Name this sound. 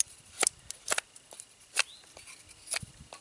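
knife carving wood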